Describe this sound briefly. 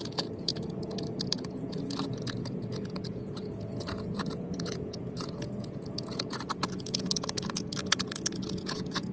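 A knife blade prying and scraping under the lid of a tin can to lever it open, after the seal has been broken by rubbing on concrete.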